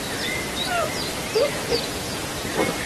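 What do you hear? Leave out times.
Hamiltonstövare puppies whining and squeaking in short calls that rise and fall in pitch.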